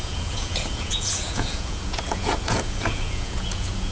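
Homemade slime being pressed by hand into a clear plastic container, giving small, irregular wet clicks and pops.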